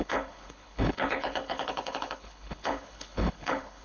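Table tennis ball sharply striking a paddle or table a few single times, about a second apart. In the middle comes a quick run of a dozen or so bounces that fade out, like a ping-pong ball bouncing to rest.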